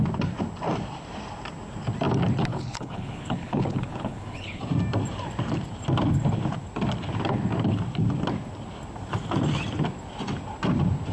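A hard-plastic kiddie pool being nosed, shoved and dragged across grass and dirt by a Labrador, giving irregular plastic knocks and scrapes.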